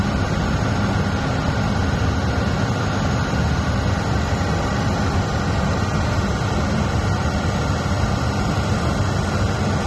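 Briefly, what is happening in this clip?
Truck-mounted 70-meter concrete boom pump's diesel engine running, a loud, steady drone with a heavy low rumble.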